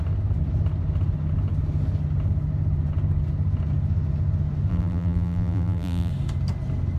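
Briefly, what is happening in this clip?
Yellow Coach bus's Detroit Diesel two-stroke engine running on the road.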